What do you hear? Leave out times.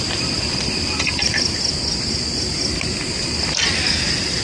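Insects calling in grass.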